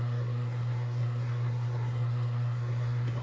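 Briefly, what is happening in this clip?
Steady low hum of a running portable electric cooktop.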